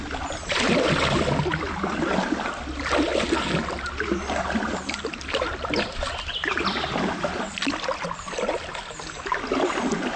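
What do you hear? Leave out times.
Kayak paddle strokes in slow river water.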